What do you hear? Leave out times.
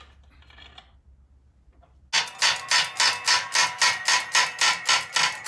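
Hand-pumped hydraulic bottle jack on a shop press.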